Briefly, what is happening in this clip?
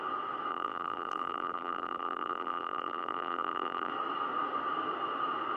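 Steady band noise and static from a homebrew octal-valve superhet communications receiver's loudspeaker, tuned on the 80 m band with no station coming through.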